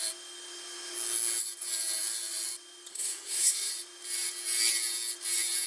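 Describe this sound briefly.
A bowl gouge cuts a spinning brown mallee burl and epoxy resin bowl blank on a wood lathe.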